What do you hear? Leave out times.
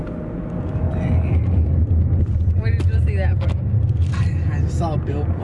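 Car interior noise while driving.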